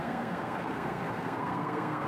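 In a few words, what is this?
background noise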